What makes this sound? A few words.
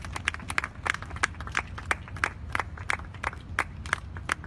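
clacks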